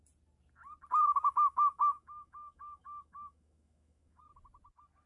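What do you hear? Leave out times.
Zebra dove (perkutut) singing.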